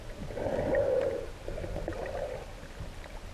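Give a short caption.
Muffled underwater sound from a camera held below the surface among swimmers: water swishing and gurgling from kicking and arm movements, with recurring dull hums and a few short knocks.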